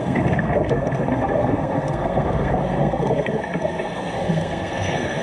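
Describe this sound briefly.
Underwater sound of a scuba dive picked up through a camera housing.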